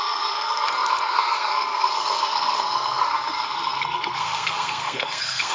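Radio-controlled toy dump truck's small electric motor running with a steady whine, stopping near the end, with light clicks and rattles over it.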